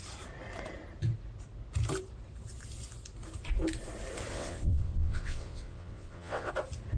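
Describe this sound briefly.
Handling noise from plastic desktop speakers: light clicks and rustling, with several knocks and thuds as the speakers are moved and set down on a table.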